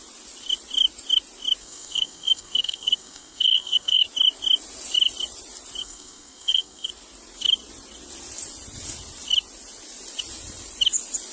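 Yellow bittern chicks peeping in the nest: short, high chirps repeated at an uneven pace, coming quickly about three and a half to four and a half seconds in, then more sparsely.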